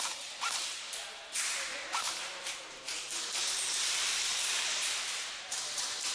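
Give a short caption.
Airsoft electric gun, a D-Boys KAC PDW, firing single shots.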